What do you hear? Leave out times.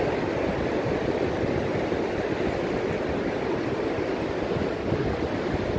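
Ocean surf breaking and washing up a sandy beach, a steady rush without distinct single crashes, with wind buffeting the microphone.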